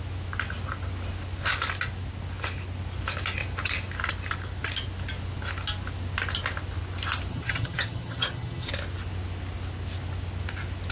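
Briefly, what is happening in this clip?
Irregular light clicks and taps of hands handling camera gear and its packaging, in short clusters, over a steady low hum.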